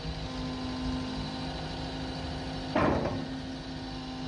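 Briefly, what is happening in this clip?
A Komatsu PC170LC-11 hydraulic excavator's four-cylinder diesel engine running under working load, with steady tones from the machine that step up and down as the boom and arm are worked. A few sharp knocks come through.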